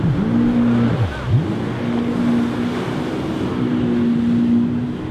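Personal watercraft engine doing tight donuts on the water. Its pitch swoops up and down with the throttle for the first second and a half, then settles into a steadier drone.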